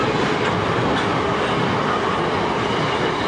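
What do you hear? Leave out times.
Container wagons of a long intermodal freight train rolling past at speed: a steady rumble of steel wheels on the rails.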